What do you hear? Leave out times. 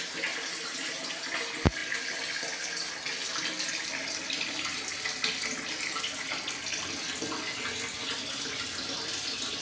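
Steady hiss of running water.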